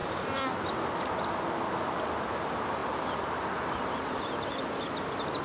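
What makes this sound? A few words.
rushing water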